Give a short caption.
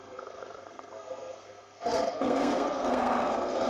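Lion roaring.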